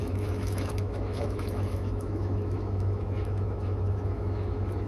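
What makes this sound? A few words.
biting food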